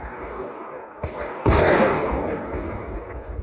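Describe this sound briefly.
Pistol shots on an outdoor range: about a dozen sharp reports, each with an echo tail, spread out in ones and twos over the whole stretch. A short high beep.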